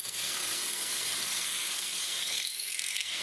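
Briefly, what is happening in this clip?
Workshop machinery: a hydraulic tube-bending machine runs as it bends a steel section.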